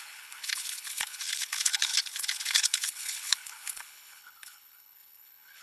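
Crinkling and tearing of thin plastic packaging, with small clicks of hardware being handled, busy for about four and a half seconds and then dying away.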